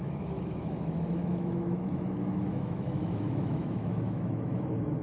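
Steady background hum of a large shop floor, with a faint, indistinct murmur.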